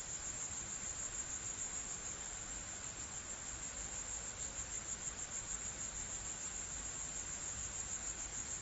Lądek-Zdrój, Pologne - Grasshoppers
A lot of crazy grasshoppers in a extensive grazing.
Poland, 17 August 2016, ~21:00